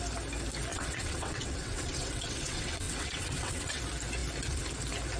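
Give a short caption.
Battered eggplant strips deep-frying in hot oil in a small pot.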